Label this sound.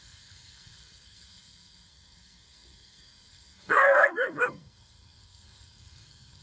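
puppy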